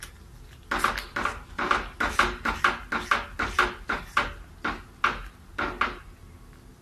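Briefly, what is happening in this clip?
Silicone spatula stirring thick gravy in a frying pan.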